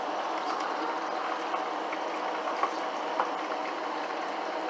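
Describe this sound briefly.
Cooking oil sizzling and bubbling in a pan for frying fish: a steady hiss with scattered small crackles.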